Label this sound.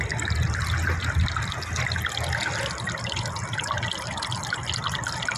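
trickling water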